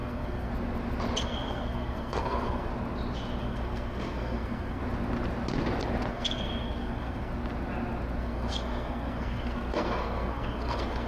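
Tennis rally on a hard court: a handful of sharp pops of racquets striking the ball and the ball bouncing, the loudest about five and a half seconds in when the near player hits a low ball, with short squeaks of shoes on the court between shots. A steady low hum runs underneath.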